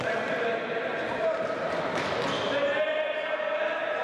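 Futsal ball being kicked and bouncing on the hall floor: a few sharp knocks, one near the start and a couple more around two seconds in.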